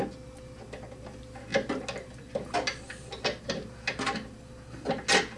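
Irregular metal clicks and knocks from the removable winding crank of an Edison C-150 disc phonograph being fitted into the side of the wooden cabinet to wind its spring motor.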